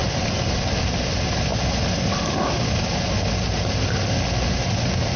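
Steam radiator hissing softly and steadily as the steam heat comes up.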